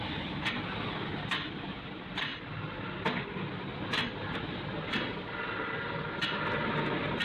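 Steady street traffic noise with a sharp knock roughly once a second, evenly spaced. The knocks are like hammer strikes.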